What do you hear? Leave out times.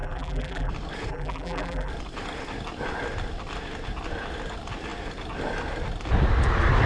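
Wind rumbling on the microphone of a camera riding along on a road bike at speed.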